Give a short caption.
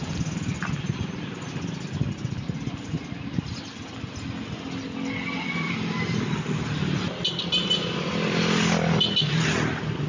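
Road traffic: cars and motorcycles passing close by one after another, each pass swelling and fading, with engine hum in between.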